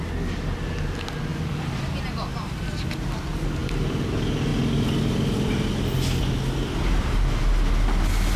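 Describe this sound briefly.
Road traffic with engines running close by.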